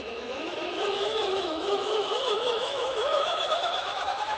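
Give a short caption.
A large-scale 6x6 RC crawler driving over a woodland trail, its motor and geared drivetrain whining in pitches that rise and fall with the throttle.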